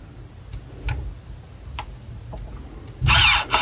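RC car's steering servo whirring in two short bursts near the end as it swings the front wheels between full lock and straight ahead, while the steering endpoints are being set. It follows a few faint clicks from the transmitter's buttons.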